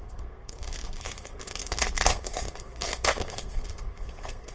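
Foil trading-card pack wrapper crinkling and tearing as it is opened by hand, a dense run of crackles through the middle.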